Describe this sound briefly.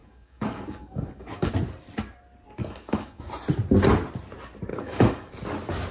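Cardboard diamond painting kit boxes being handled and set down on a stack: a run of knocks and rustles.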